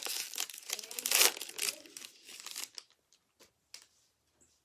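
A baseball card pack's wrapper crinkling and tearing open for about three seconds, followed by a few faint ticks.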